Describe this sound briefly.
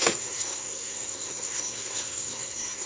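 Crickets chirping steadily in a continuous high trill, with a few short pops from the crackling wood fire.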